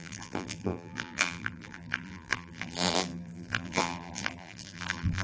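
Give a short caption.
Kitchen knife cutting a block of paneer into small pieces on a plastic tray: a run of sharp taps as the blade meets the tray, mixed with short scraping swishes.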